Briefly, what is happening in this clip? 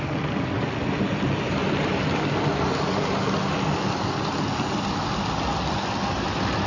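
00 gauge model trains running.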